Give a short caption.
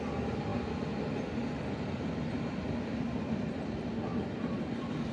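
Steam-hauled train of passenger coaches passing by.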